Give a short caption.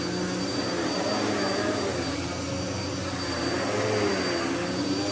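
Upright vacuum cleaner running steadily while pushed back and forth over carpet, its motor pitch wavering with each stroke.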